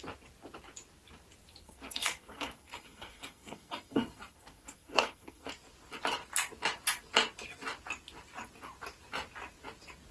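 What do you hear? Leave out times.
A person chewing a mouthful of braised green-onion kimchi with pork belly, picked up by a clip-on mic on the chest.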